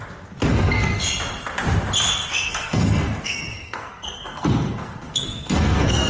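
Table tennis rally: the ball knocking off paddles and the table with a short ring, about once a second, with short high shoe squeaks on the sports floor between hits.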